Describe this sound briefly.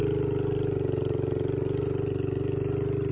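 Apollo 70 dirt bike's small single-cylinder four-stroke engine running while the bike is ridden, its note rising and falling with the throttle.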